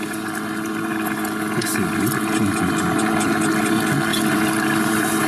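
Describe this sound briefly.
Pot of milky soup pasta simmering on a camp stove: a steady bubbling hiss, with a few light clicks and taps as a basil shaker is shaken over it.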